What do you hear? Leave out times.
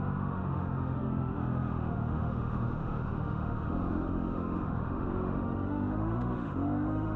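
Dirt bike engine revving up and down repeatedly as it is ridden over rough trail, heard close up from the bike being ridden.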